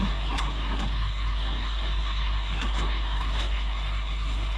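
1960s HMV Sprite transistor radio, just powered up on the bench, putting out a steady hum and hiss from its speaker with no station tuned in, and a few faint clicks along the way.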